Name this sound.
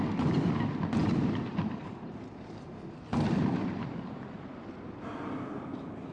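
fireworks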